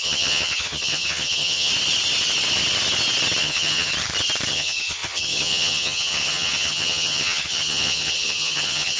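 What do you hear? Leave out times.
Ground firework cake firing a rapid stream of whistling shots: a dense, continuous high shriek with crackle.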